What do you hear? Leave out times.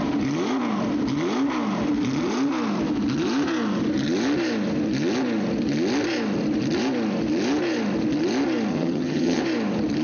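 Porsche 908/03's 3.0-litre air-cooled flat-eight racing engine, stationary and being revved over and over.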